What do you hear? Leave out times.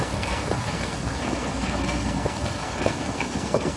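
A lobster boat's engine running steadily while a trawl of traps is hauled, with uneven gusts of wind noise on the microphone.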